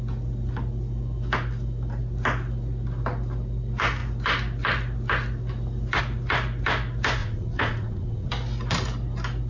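Kitchen knife slicing a banana on a plastic cutting board, the blade tapping the board with each cut. A few scattered taps come first, then a quick run of about ten sharp taps, over a low steady hum.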